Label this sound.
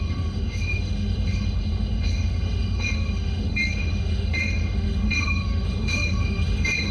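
crossing bell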